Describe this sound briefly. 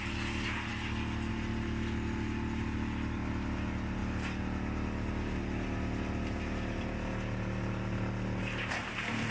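YMPJ 218 drum wood chipper running and chipping a log: a steady machine hum under a loud grinding, crunching chipping noise.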